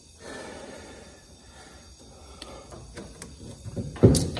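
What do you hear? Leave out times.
Metal clicks and knocks as a chainsaw guide bar and chain are handled over a workbench.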